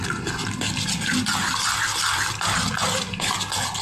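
A spoon stirring thick dhokla batter in a stainless steel bowl: a soft wet slapping, with light, repeated scrapes and ticks against the bowl.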